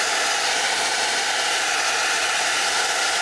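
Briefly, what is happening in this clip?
Handheld hair dryer running steadily on high heat, a constant rush of air with a faint motor whine, blowing onto a canvas to melt crayon wax.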